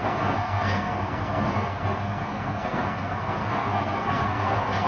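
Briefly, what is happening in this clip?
Running noise of an E235-series electric train heard from inside the car at cruising speed: a steady rumble of wheels on the rails.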